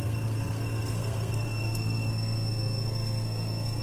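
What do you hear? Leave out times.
BMW E90 climate-control blower fan running over a steady low engine hum.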